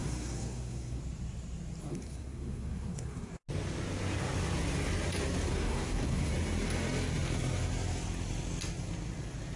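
A long wrench tightening cylinder head bolts on a single-cylinder diesel engine, with two sharp metallic clicks, the louder one near the end, over a steady low mechanical hum. The sound cuts out for an instant just before three and a half seconds in.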